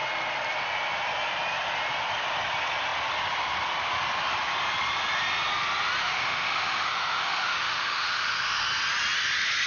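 Outro of a dark techno track: a steady hiss of filtered noise with faint high tones gliding slowly upward, swelling gradually louder.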